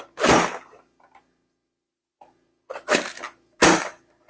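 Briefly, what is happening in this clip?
Hand-pressed vegetable chopper having its lid pushed down to force green bell pepper through the blade grid.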